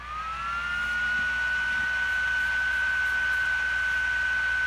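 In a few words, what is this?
tone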